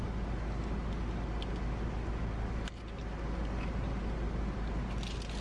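Steady noise inside an idling car: a deep engine rumble under an even hiss, with a single sharp click about halfway through.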